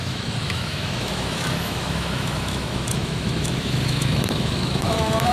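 Steady rumble of engine and road noise from a vehicle moving along a road, with some wind on the microphone. Near the end come two sharp cracks like firecrackers, about half a second apart, and then a held pitched sound starts.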